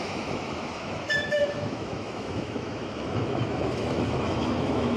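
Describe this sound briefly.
Manx Electric Railway tram running on its track and drawing closer.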